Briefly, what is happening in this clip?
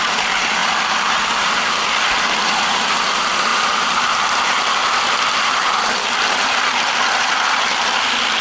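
Ride-on live-steam miniature locomotive and its train rolling steadily along the track, a continuous running noise of wheels on rail and machinery with a light rattle.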